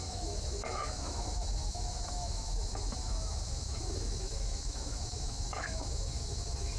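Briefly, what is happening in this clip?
Steady high-pitched chorus of insects, with faint chirping bird calls underneath.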